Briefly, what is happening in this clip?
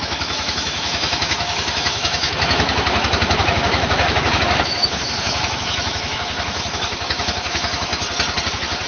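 Diesel engine driving a sawmill bandsaw, running steadily.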